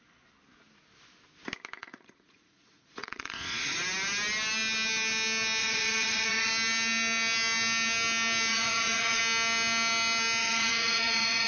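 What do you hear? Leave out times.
Small two-stroke model aircraft engine turning a 10 x 5 propeller: a few short taps and catches.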